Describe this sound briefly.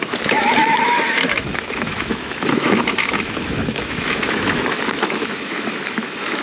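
An electric mountain bike riding over a rough, stony trail: tyres crunching and rolling, with frequent small clicks and rattles.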